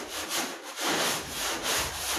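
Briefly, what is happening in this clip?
A stiff stick broom scrubbing back and forth across a soap-lathered door.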